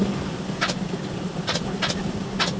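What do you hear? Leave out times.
Pneumatic upholstery staple gun firing staples.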